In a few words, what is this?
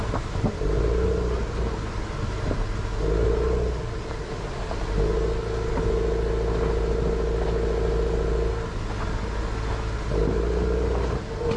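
car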